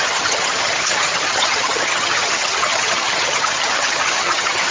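Water running steadily in a narrow ditch, a constant even flow. A single sharp click about a second in.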